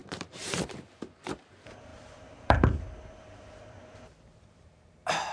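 Paper file folders being flipped through by hand, a quick run of rustles and taps, followed by one heavy thump about two and a half seconds in and a brief rustle near the end.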